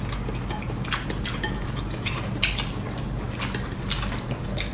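People eating noodle soup: light clinks of chopsticks and spoons against ceramic bowls, with chewing and small eating noises, over a low steady hum.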